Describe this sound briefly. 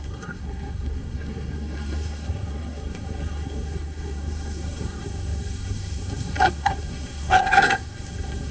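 Boat motor running steadily at low speed, a low even hum.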